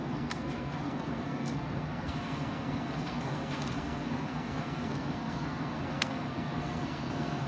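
An engine or motor running steadily at a constant speed, with a few faint clicks.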